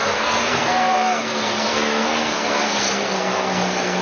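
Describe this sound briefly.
Light pro stock pulling tractor's turbocharged diesel engine running flat out under heavy load as it drags a weight-transfer sled, spewing black smoke.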